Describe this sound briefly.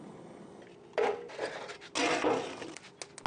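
Lump charcoal pouring from its bag into a metal chimney starter.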